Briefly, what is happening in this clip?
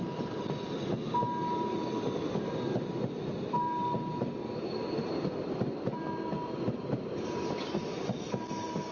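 Train of 750 mm narrow-gauge passenger coaches rolling past close by: a steady rumble with wheels clicking over the rail joints.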